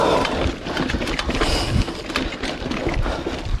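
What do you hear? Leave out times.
Mountain bike rolling over a rocky dirt trail, its tyres crunching on loose stones and the bike rattling with many small, irregular knocks over the bumps.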